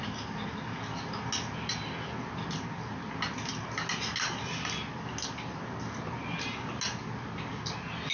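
Eating by hand from a ceramic plate: scattered light clinks and taps of the plate and a serving spoon, with a few sharper clinks about halfway and twice near the end, over a steady low hum.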